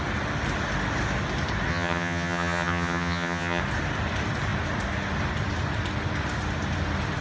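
Steady rain falling onto a wet, puddled concrete surface, with scattered small drop clicks over an even hiss. A steady low hum runs underneath.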